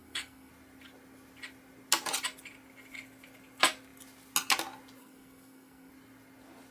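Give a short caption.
Small metal objects being handled and set down on a hard tabletop: the tambour's metal capsule, scissors and a pocket knife. Scattered light clicks and clinks.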